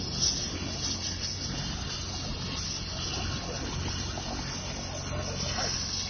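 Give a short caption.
Murmur of an outdoor crowd over a steady low hum and hiss.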